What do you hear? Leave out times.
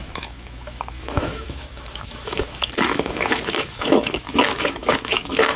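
Close-miked chewing and mouth sounds of a person eating steamed shellfish, with many short sharp clicks throughout.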